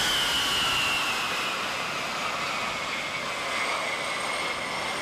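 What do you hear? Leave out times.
Pratt & Whitney TF33 (JT3D) turbofans of a Boeing 707-based VC-137C whining loudly as the jet taxis.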